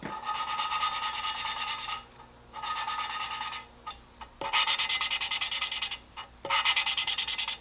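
A valve being lapped by hand into its seat in a 1992 Jeep Wrangler 4.0 inline-six cylinder head: a lapping stick spun back and forth between the palms grinds the valve face against the seat through fine lapping compound. It makes a gritty rasping in four bursts of one to two seconds, each a fast run of back-and-forth strokes, as the compound polishes the pitted seat smooth.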